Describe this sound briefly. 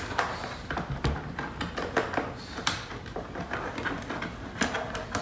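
Irregular light clicks and taps as a plastic air purifier is handled and its filter-cover screws are turned by hand.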